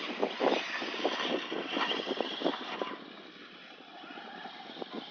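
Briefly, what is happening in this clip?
Traxxas Slash electric RC short-course truck running hard on dirt: the motor whines and the tyres churn with many short knocks and clatters.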